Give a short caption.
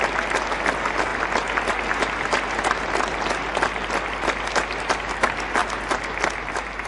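Audience applauding: many hands clapping together.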